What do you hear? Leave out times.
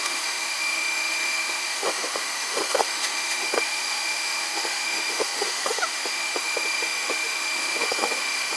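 Masking tape being picked up with a small blade and peeled off a freshly painted plastic motorcycle fairing, heard as scattered light ticks and a few short scratchy rustles over a steady mechanical hum.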